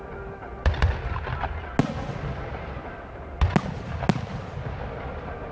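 Aerial firework shells bursting in the sky: six sharp bangs, two close together about half a second in, one a second later, then three around three and a half seconds in, each trailing off in an echoing rumble.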